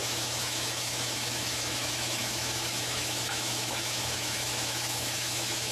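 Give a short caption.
Food sizzling as it fries in a wok, steady throughout, with the spatula stirring it and now and then clicking against the pan.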